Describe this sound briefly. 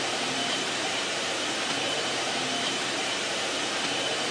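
Steady hiss of background noise in an industrial hall, with a faint thin high whine running through it.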